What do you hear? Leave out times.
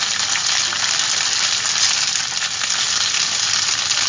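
Mustard-coated rabbit pieces frying in hot oil in a pan: a steady sizzle with fine crackling as the meat browns.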